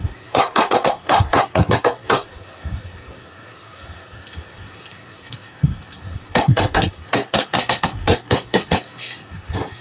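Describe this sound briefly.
Small toy kitchen pieces clicking and clattering against each other and the table as they are handled and set down: two bursts of rapid sharp clicks, with soft low taps between.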